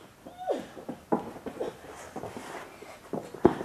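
Soft, scattered taps and thuds of hands and feet on a carpeted gymnastics floor as children walk on their hands, with a sharper thud near the end as one comes down out of the handstand.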